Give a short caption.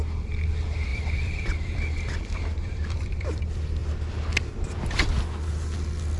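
Bow-mounted Minn Kota electric trolling motor running in a low steady hum with a faint high whine, holding the boat in place on spot lock.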